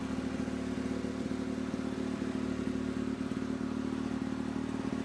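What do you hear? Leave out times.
Rebuilt two-stroke engine of a 1965 Lawn Boy 19-inch model 5233 rotary mower running steadily.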